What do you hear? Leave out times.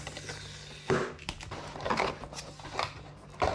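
Plastic packaging crinkling and cardboard rubbing and bumping as a boxed RC truck is unwrapped and slid out of its box insert: a series of irregular rustles and knocks.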